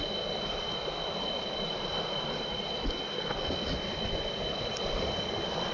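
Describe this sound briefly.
Shallow rocky stream rapids rushing steadily over boulders, loud and close. A steady high-pitched whine runs under the water throughout.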